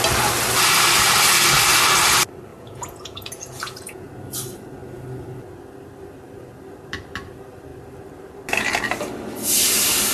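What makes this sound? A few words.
frying pan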